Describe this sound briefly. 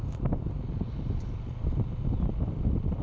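Wind buffeting the microphone of a camera on a moving motorbike, over a low, steady rumble from the ride.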